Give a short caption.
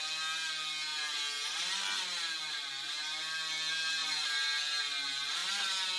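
Two chainsaws running flat out, cutting rounds off logs at the same time. The engine note holds steady.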